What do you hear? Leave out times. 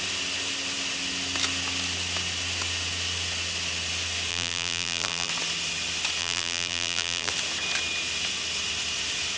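Steel hand chisel prying and tapping at cracked cement plaster over a rusted metal armature.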